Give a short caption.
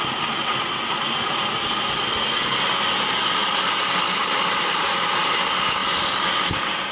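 Reconditioned Vauxhall Astra M32 six-speed gearbox being spun on the bench by a bolted-on electric motor, running steadily with a continuous whine from the gears and motor, during a test run after rebuilding.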